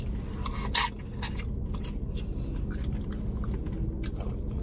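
Someone eating seafood-boil crab: many small sharp cracks, crunches and wet chewing sounds as the shell is picked and the meat eaten, over a steady low hum inside the parked car.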